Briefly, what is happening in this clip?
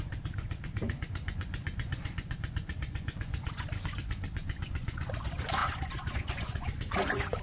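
Scattered splashes and sloshing of shallow muddy water as a bamboo cone fish trap is pressed into it and worked by hand from inside, over a steady low rumble.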